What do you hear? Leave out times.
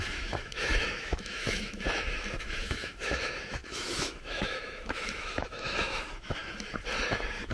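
Running footsteps on a dirt trail, steady and evenly spaced.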